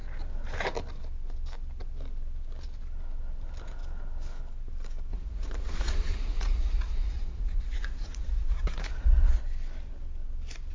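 Cardstock pieces of a paper box card being handled, folded and pressed flat on a tabletop: scattered soft rustles, creases and light scrapes, with one dull thump about eight and a half seconds in.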